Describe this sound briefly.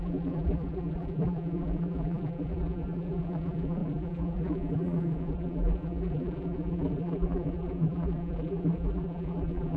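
Steady engine and airflow noise inside the cabin of an Airbus A350 with Rolls-Royce Trent XWB engines, in the climb after takeoff.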